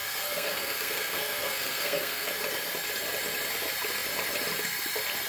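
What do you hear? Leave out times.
Toothbrush scrubbing teeth, a soft rubbing.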